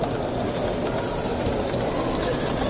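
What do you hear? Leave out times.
A 16mm-scale live-steam model locomotive running close by with a train of coaches, over the steady background din of a busy exhibition hall.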